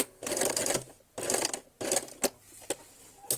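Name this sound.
sewing machine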